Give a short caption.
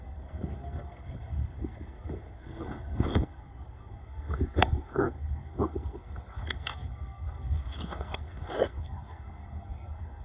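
Outdoor forest ambience.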